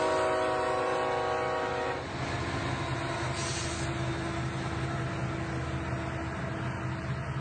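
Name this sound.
train horn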